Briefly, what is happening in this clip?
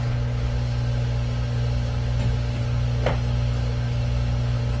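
Steady low electrical hum.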